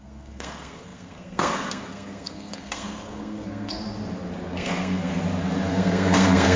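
Badminton rackets striking a shuttlecock in a rally: sharp hits about a second apart. Near the end a louder, steady, engine-like drone with a low hum swells up.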